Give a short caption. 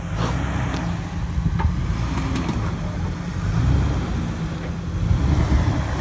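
Jeep Wrangler engine running at low revs while rock-crawling up a steep rock step, the low drone swelling and easing several times as the throttle is fed in and backed off.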